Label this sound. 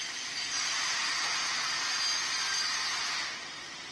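band saw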